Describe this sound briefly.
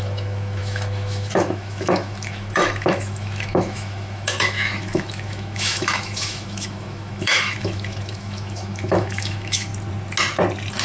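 Metal utensil clinking against a glass baking dish while pasta is stirred with tomato sauce: about a dozen sharp clinks at irregular intervals, over a steady low hum.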